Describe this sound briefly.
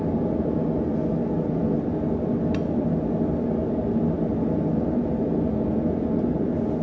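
Hand hammer striking red-hot damascus steel on an anvil.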